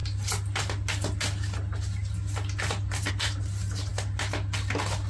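A tarot deck being shuffled by hand: irregular soft clicks and flicks of card edges, over a steady low hum.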